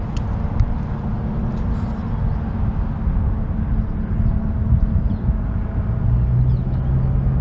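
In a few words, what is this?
engine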